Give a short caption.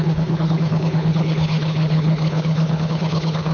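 International Harvester tractor's diesel engine running flat out while pulling a weight-transfer sled.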